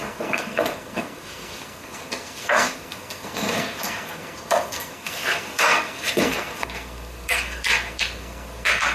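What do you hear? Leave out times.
Scattered clicks, knocks and clatter of a strap-type framing clamp being released and its corner pieces pulled off a glued wooden frame.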